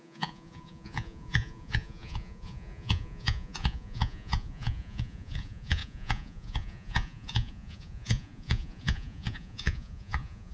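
Wire whisk mashing boiled potatoes with butter in a metal saucepan. It starts about half a second in: the wires click against the pan about two to three times a second, over dull thuds from the potatoes.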